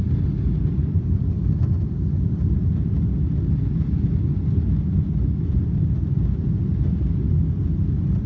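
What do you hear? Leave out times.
Steady low rumble of a Boeing 777-300's jet engines at climb power and the airflow around the fuselage, heard from inside the passenger cabin during the climb after takeoff.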